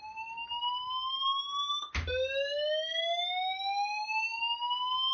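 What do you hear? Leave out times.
Fire alarm evacuation tone from a wall sounder.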